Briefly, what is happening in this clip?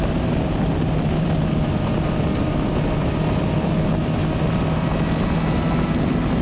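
Four-cylinder sport motorcycle engine running at a steady cruising speed, with wind and road rush over its steady hum.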